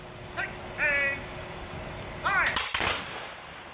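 A volley of black-powder muskets fired by a line of reenactors: two sharp cracks very close together near the end, echoing briefly. A voice calls out about a second in and again just before the shots, like drill commands.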